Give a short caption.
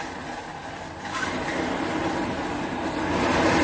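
Hair dryer running with its heating element overdriven and the fan slowed, so flames blow out of the nozzle: a steady rushing noise.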